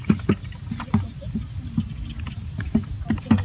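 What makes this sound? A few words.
footsteps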